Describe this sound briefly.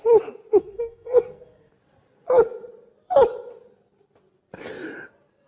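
A man's helpless, stifled laughter.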